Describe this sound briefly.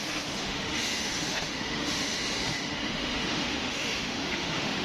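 Steady, loud rushing noise of woodworking machinery running.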